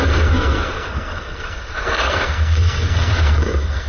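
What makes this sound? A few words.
wind noise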